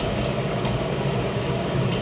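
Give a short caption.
Steady mechanical room hum with a few faint clicks scattered through it.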